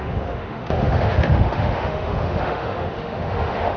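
UH-1Y Venom helicopter's rotor and twin turboshaft engines running, with heavy wind rumble on the microphone; the noise gets suddenly louder about a second in as the helicopter lifts off.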